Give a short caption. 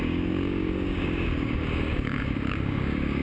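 KTM single-cylinder enduro motorcycle engine running hard at speed on a dirt track, its revs rising and falling again and again as the throttle opens and closes.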